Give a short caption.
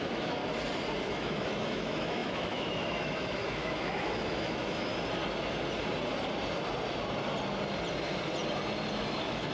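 Steady running noise of radio-controlled model trucks over the hum of a busy exhibition hall.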